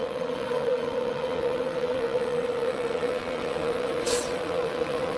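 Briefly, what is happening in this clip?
Class 91 electric locomotive and its InterCity 225 coaches rolling slowly into the platform, a steady whine over the rumble of the wheels that grows gradually louder as the train draws near.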